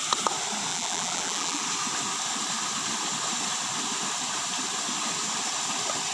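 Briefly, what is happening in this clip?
A stream running steadily over rocks, an even rush of water.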